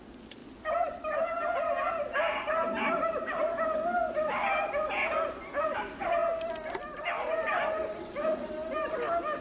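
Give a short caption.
A pack of beagles baying on a rabbit's trail.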